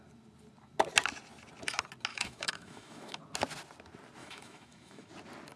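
Handling noise of hands working a wire at a fire alarm's screw terminal block: a string of light clicks and knocks with rustling, starting about a second in and thinning out toward the end.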